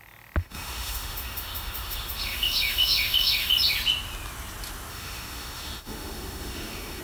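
Steady workshop room noise with a low hum, starting about half a second in after two short clicks. In the middle a bird gives a quick run of repeated, falling chirps for about a second and a half.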